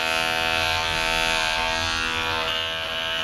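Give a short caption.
Electric hair clipper buzzing steadily as it is run over close-cropped hair against the scalp.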